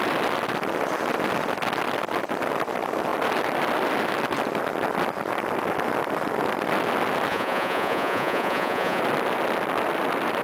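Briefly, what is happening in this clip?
Steady rushing noise of a sled speeding down a packed-snow run: wind on the microphone mixed with the runners scraping over the snow.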